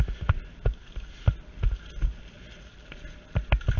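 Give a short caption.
Mountain bike ridden along a leaf-covered dirt singletrack: tyres rolling over dirt and dry leaves under a steady low rumble, with frequent sharp knocks and rattles as the bike goes over bumps.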